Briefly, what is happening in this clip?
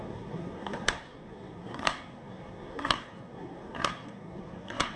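Kitchen knife slicing through a carrot onto a wooden chopping board.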